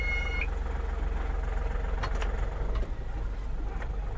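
Diesel engine of a small Ashok Leyland goods truck idling steadily with an even low throb. A thin high steady tone cuts off about half a second in.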